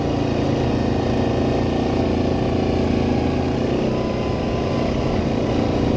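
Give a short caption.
Yamaha Kodiak 700 ATV's single-cylinder engine running steadily while the quad is ridden along a dirt trail.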